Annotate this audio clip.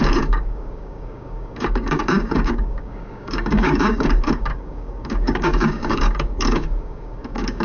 Sound effects > Objects / House appliances
GAMECas-Blue Snowball Microphone, CU Slot Machine, Antique, Lever Pulls Nicholas Judy TDC
An antique slot machine lever pulls.